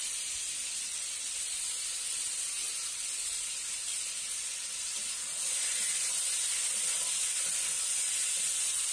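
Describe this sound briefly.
Pieces of raw meat sizzling in hot oil with onion and garlic paste in a black iron kadai: a steady frying hiss.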